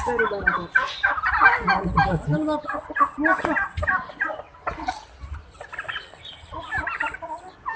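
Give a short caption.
Chickens clucking and calling, many short overlapping calls in quick rattling runs.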